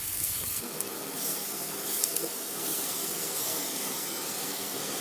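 Sweet potato vadas deep-frying in hot oil over a medium flame: a steady sizzle of bubbling oil.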